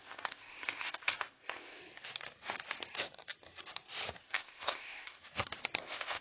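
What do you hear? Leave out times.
Clear plastic toy packaging crinkling and rustling as it is handled and pulled apart, with irregular sharp crackles.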